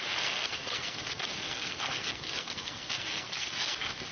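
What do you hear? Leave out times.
A folded strip of thin plastic grocery bag crinkling and rustling as it is twisted and pulled through the mouth, stretching into a single strand of plastic cord, with a steady run of small crackles.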